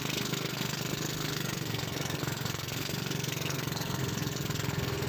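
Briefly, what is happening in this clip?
Small fishing boat's engine running steadily.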